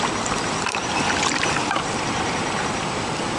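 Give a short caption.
A beaver diving and resurfacing in a pond.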